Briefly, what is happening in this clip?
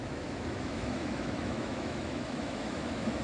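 Sea surf washing along the shore in a steady rush.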